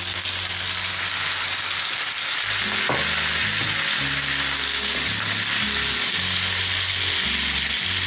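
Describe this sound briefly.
Chicken thighs sizzling in hot oil in a nonstick frying pan as they are seared.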